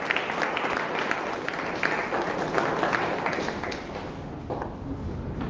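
Audience applauding at the end of a speech, the clapping dying away about four and a half seconds in.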